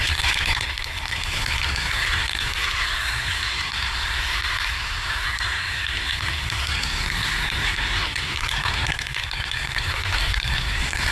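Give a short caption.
Raindrops ticking on an action camera's housing during a ride on a Yamaha T-Max maxi-scooter in heavy rain, over a steady hiss and low wind rumble.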